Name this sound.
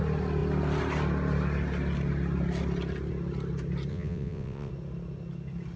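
vehicle engine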